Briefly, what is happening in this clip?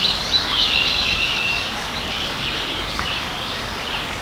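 Creek water running steadily.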